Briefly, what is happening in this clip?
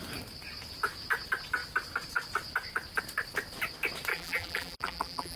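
Forest insects keep up a steady high-pitched drone.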